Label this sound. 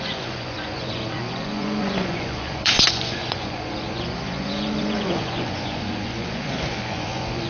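air rifle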